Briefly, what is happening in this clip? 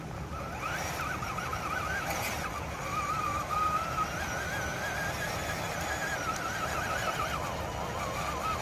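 Electric motor and gear drive of an RC4WD Toyota scale rock crawler whining under load as it climbs rock.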